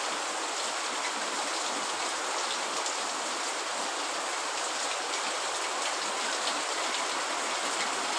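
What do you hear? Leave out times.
Steady rain falling, an even hiss of dense drops that holds without change.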